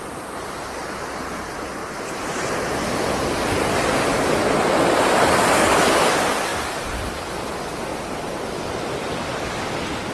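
Small sea waves washing up a sandy beach. One wave builds about a quarter of the way in, breaks loudest near the middle, then fades back to a steady wash of water over sand.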